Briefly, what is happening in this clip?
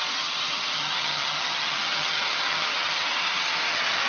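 Woodworking machine running steadily as boards feed through it: a loud, even whir with no breaks.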